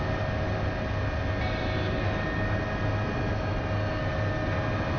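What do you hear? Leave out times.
Cockpit noise of an AgustaWestland AW119 Koala helicopter in flight: its single turboshaft engine and rotor system running steadily, a low hum under a constant turbine and gearbox whine.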